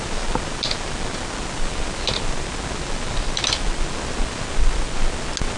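Isolated clicks of a computer mouse and keyboard, four of them about a second and a half apart, the third a quick double click.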